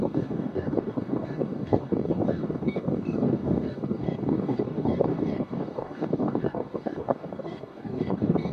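Wind rushing and buffeting over the microphone in paraglider flight, with a paragliding variometer beeping in short tones of shifting pitch, about two or three a second: the climb tone that signals the glider is rising in lift.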